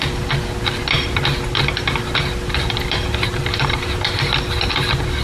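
Aluminium canister of a JLT oil catch can being unscrewed by hand: an irregular run of light metallic clicks and ticks, several a second.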